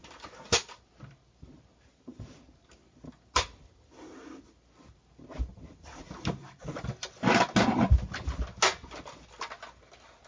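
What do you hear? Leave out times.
Scattered clicks, knocks and thuds of objects being handled and moved.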